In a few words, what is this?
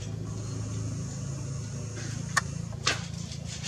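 motor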